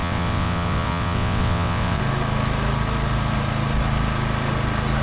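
An engine running steadily at a constant speed, its hum holding the same pitch throughout, with a brief knock about three and a half seconds in.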